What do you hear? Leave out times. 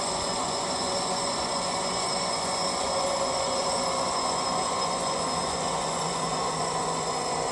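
Spring-charging motors of a 220 kV circuit breaker's three independent operating mechanisms running to charge the closing springs.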